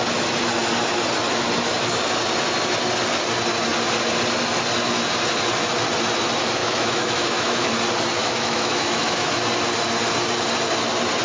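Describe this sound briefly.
Parrot AR.Drone quadcopter in flight, its four propellers giving a steady whirring whine with several held tones.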